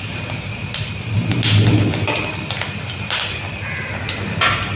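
Cumin seeds and dried red chillies frying in hot oil in an aluminium kadhai: a faint steady sizzle with scattered sharp pops, the loudest about a second in. This is the tadka stage, the whole spices tempering in the oil.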